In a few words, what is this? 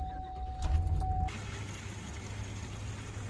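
van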